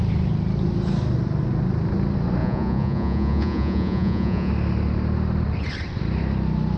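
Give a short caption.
Go-kart engine running steadily at speed, heard close from the kart itself, its pitch shifting a little through the corners.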